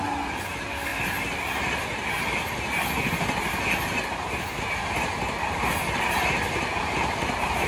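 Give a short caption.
Indian Railways LHB passenger coaches running fast and close past the track, a loud rumble with wheel and rail clatter.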